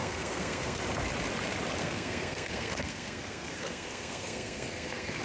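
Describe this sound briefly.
Paddlewheel aerators churning the water of a shrimp pond: a steady splashing rush, with a few sharp knocks here and there.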